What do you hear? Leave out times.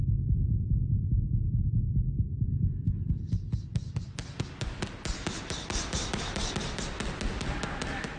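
A deep, muffled, regular pulse like a heartbeat, with a low hum.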